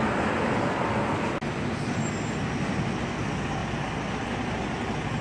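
Steady city traffic noise, with a brief break about one and a half seconds in.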